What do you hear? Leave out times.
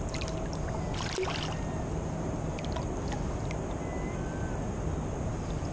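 Shallow water lapping and sloshing softly with small splashes around a fish held by hand for release.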